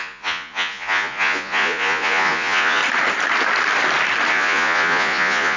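Audience applause: a few scattered claps in the first second quickly fill in to steady, sustained clapping.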